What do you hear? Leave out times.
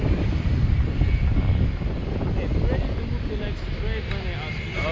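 Steady, loud rushing of wind on the microphone of a tandem paraglider in flight, heavy in the low range.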